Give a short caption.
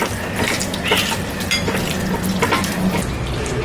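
A hand squeezing and kneading raw chicken pieces in a wet yogurt-and-spice marinade in a bowl: irregular wet squelches and squishes.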